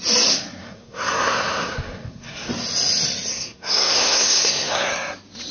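A man breathing hard through his mouth against the burn of a Carolina Reaper chili. There is a sharp snorting intake at the start, then long, heavy breaths in and out every second or so.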